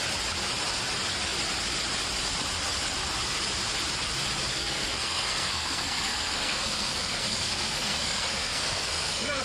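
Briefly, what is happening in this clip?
Steady, loud rush of flowing water echoing in a cave passage, like a nearby underground stream or waterfall.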